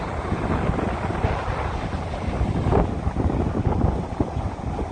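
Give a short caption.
Ocean surf breaking and washing up the beach, with wind buffeting the microphone in uneven gusts.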